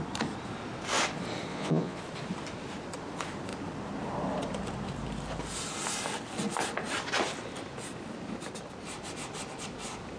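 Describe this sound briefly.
Blue painter's masking tape being pulled off the roll, torn, trimmed with a craft knife and pressed down by hand on a wooden clock case: scattered faint rips, ticks and rubbing.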